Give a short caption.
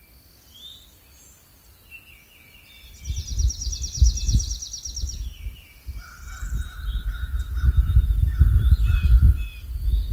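Songbirds singing.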